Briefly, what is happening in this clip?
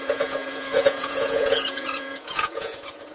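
Knocks, clanks and scrapes from steel beams being handled and fitted.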